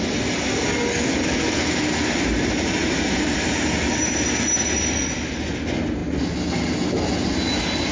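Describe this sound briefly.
Railway tank wagons of a goods train rolling slowly past at about 15 km/h: a steady rumble of steel wheels on rail.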